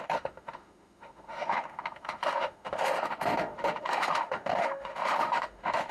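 Metal hand tools clicking and clinking in quick runs, several bursts each about half a second to a second long.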